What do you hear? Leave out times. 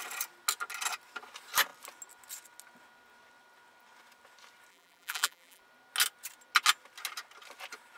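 Short, faint, intermittent scrapes of a small steel hand tool on a steel pipe, with a few light clicks between them, as the groove locations are marked out on the pipe.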